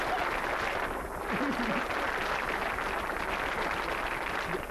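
Studio audience laughing and clapping, a dense crackle of many hands.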